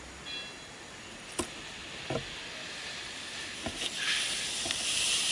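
Wary mother cat hissing at close range: two breathy hisses near the end, preceded by a few faint knocks and scrapes.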